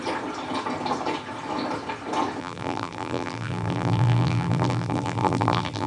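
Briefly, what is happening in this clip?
Toshiba Star Crystal Drum 5 kg washing machine in its rinse cycle: water sloshing and dripping in the tub with small splashes.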